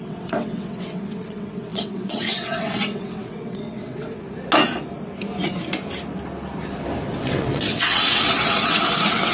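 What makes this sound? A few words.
frying egg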